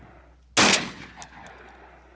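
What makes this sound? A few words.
shotgun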